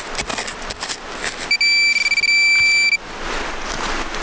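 Handheld pinpointer (Garrett Pro-Pointer) sounding its alert: a high steady beep starting about one and a half seconds in, warbling briefly and then holding, which means a metal target is right at its tip. The beep stops for a second or so and sounds again near the end. Scraping and rustling of soil being dug by hand comes before and between the beeps.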